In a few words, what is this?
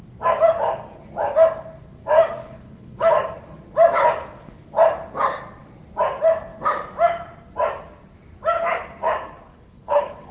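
dog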